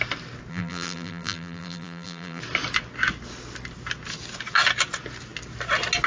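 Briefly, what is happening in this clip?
Hands handling electrical leads and twist-on wire connectors while wiring up a ceiling fan speed control: irregular clicks, rustles and small clinks.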